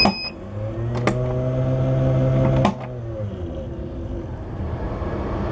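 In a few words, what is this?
power inverter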